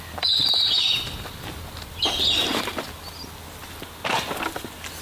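Handling noises from a chainsaw carry bag being worked on a tree stump: rustling, then a single sharp knock about four seconds in.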